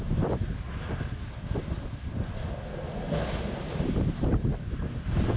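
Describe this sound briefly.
Sea blowhole under a metal grate in the coastal rock: a steady low rumble with surges of rushing air as waves push up through it.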